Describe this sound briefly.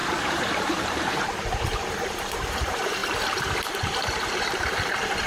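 Steady rush of a rainforest stream running over rocks, with a few light knocks.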